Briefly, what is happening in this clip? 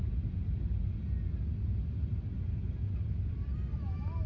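Loud, steady low rumble of a jet airliner's cabin during the landing approach. A young child's high voice chirps and chatters in short bits a few times over it.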